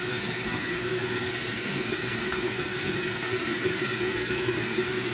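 Bathroom sink tap running steadily while a face is rinsed with the hands.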